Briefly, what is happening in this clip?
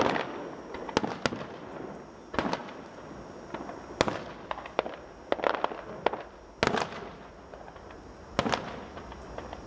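Aerial firework shells bursting.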